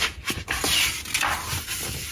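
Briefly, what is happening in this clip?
Pages of a large picture book being turned and handled: soft paper rustles and light flaps.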